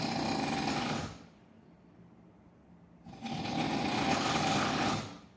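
A sleeping man snoring loudly, with a harsh, buzzing rasp like a power tool: one long snore ending about a second in, then another of about two seconds starting a little past the halfway mark.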